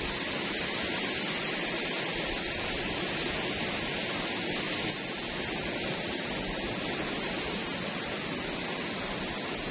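Heavy sea surf on the shore: a steady, loud rushing hiss with no pauses.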